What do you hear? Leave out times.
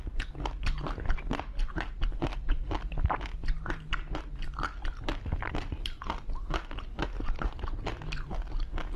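Close-up biting and chewing of a frozen red bar: a steady run of many small, crisp crunches and cracks.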